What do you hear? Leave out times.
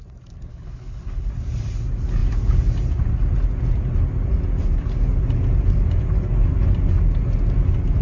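Steady low road rumble of a car being driven, heard from inside the cabin.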